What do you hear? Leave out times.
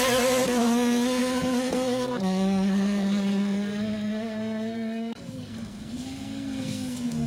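Rally car engines working hard on a dirt stage, revs climbing and dropping again and again through the corners and gear changes.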